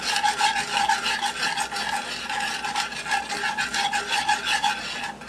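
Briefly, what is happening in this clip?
A wire whisk scraping quickly around the bottom of a skillet of melting butter, a steady rasp of rapid strokes.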